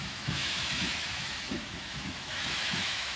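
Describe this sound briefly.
BR Standard Class 4 tank engine No. 80104 pulling its train away.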